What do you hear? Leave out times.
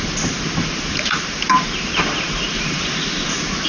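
Birds calling now and then over a steady outdoor hiss.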